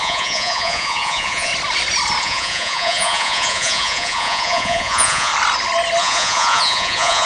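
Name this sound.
birds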